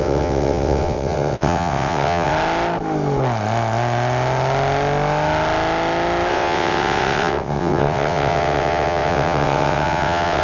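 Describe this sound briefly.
Porsche Boxster engine with a tuned exhaust, pulling at fairly steady revs under way.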